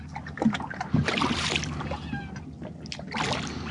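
Water splashing beside a small boat as a hooked Spanish mackerel thrashes at the surface, in two noisy bursts about two seconds apart, over a low steady hum.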